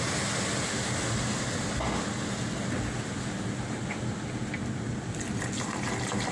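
Water poured from a plastic bottle onto fried oats and vegetables in a hot pot, a steady hiss with a run of short crackles in the last two or three seconds.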